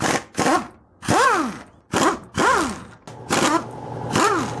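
Air impact wrench fired in about seven short trigger bursts, each a quick rise and fall in pitch, as it works to break loose the seized bolts holding the two halves of a brake caliper together.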